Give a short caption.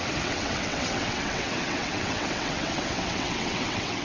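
Stream water rushing and splashing steadily over stones and a small rocky cascade.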